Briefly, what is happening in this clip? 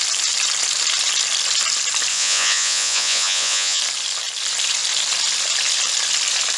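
Whole galunggong (round scad) frying in a pan of hot oil that has been salted to keep it from spattering.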